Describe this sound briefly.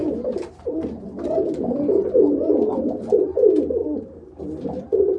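Domestic pigeons cooing over one another, a run of repeated low rising-and-falling coos, with a few faint clicks among them.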